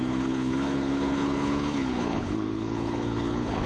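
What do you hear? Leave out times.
Honda XLR 250 enduro motorcycle's single-cylinder four-stroke engine running under way.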